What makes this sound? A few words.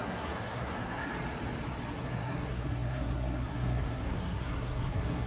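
diesel engine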